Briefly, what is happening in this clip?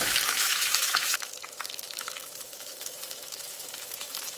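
Tadka of mustard seeds, dried red chillies and curry leaves in hot coconut oil sizzling loudly as it is tipped into a pan of chickpea curry.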